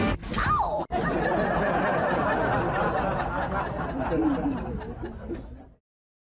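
People laughing and talking, cutting off to silence a little before the end.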